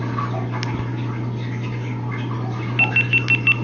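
GoPro Hero 5 Black beeping as it powers off: a quick run of about seven short high beeps starting about two and a half seconds in, over a faint low hum.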